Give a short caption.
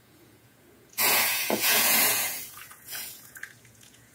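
Hot tea poured from a steel pot through a plastic tea strainer into a steel tumbler.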